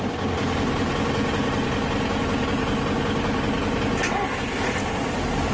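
MAN 800 marine diesel engines running steadily at idle, heard loud inside the engine room, back in normal running after a simulated fire-suppression shutdown.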